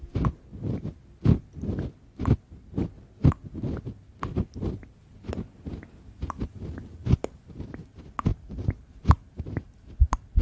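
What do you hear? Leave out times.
A small handheld object rubbed and pressed against a microphone close up.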